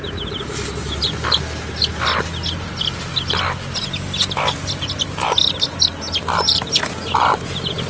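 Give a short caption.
Newly hatched chicks peeping in quick runs of short, high-pitched cheeps.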